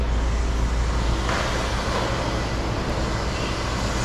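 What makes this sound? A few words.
RC car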